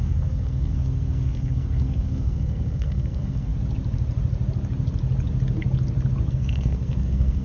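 Seawater running through a narrow channel between rocks on a rocky shore, a low, steady water sound. A brief high chirp comes near the end.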